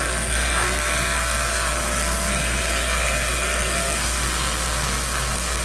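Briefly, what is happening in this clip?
Corded electric dog-grooming clippers running steadily as they shear through a dog's coat.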